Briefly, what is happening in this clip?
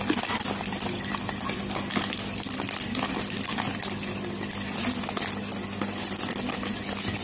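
Thin plastic bag crinkling as fingers work at its tied neck and open it, in many small irregular crackles.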